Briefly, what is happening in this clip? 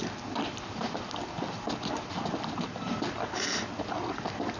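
A horse chewing and mouthing a large treat, with irregular crunches and clicks of teeth as he struggles with a piece stuck in his mouth.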